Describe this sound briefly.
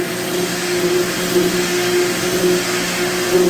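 Random orbital sander with an attached dust-extraction vacuum running steadily while sanding gel coat and filler on a fiberglass boat hull. The steady hum and hiss waver slightly as the sander is pressed and moved over the surface.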